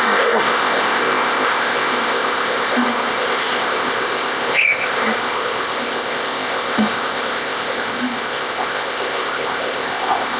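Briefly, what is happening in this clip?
Flies buzzing steadily around a carcass.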